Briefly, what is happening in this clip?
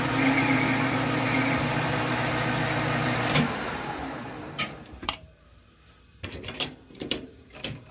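Clinks and knocks of steel workpieces and the lathe chuck being handled.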